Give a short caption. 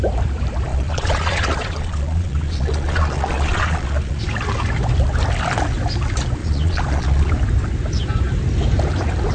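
Muddy shallow water splashing and sloshing around a person wading while gathering a cast net. Irregular splashes come thicker in the first two-thirds, over a steady low rumble.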